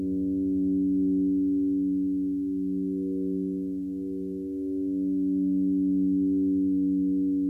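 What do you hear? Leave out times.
Feedback drone from the Empress ZOIA Euroburo's Feedbacker patch, a reverb fed back into itself through a chain of bell filters, a ring modulator and other processing. Several low, steady sine-like tones sound together, some of them gently pulsing.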